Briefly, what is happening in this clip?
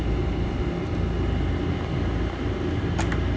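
Steady low background hum and rumble of the room.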